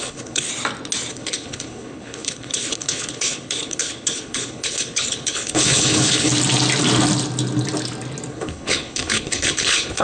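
Vegetable peeler scraping the skin off a Korean sweet potato in quick short strokes. About five and a half seconds in, a steady rushing hiss lasts nearly two seconds.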